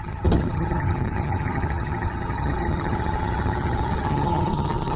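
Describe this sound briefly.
Boat engine running steadily.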